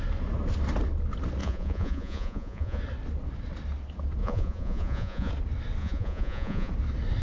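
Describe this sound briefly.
Mountain bike ridden along a trail: wind buffets the microphone in a steady low rumble, with frequent sharp knocks and rattles scattered through it.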